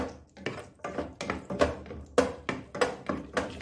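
Wooden spatula stirring cashews in ghee in a non-stick pot, knocking and scraping against the pot in a quick, uneven run of strokes, about three a second.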